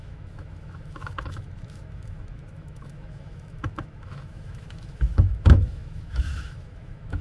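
Handling noise from a plastic control box and its cords: cables dragged over a table, with scattered clicks and knocks of plastic as the box is set down and a plug is pushed into its socket. The loudest knocks come about five to five and a half seconds in.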